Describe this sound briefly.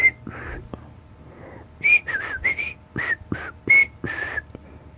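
A person whistling a string of short, chirpy notes in two runs.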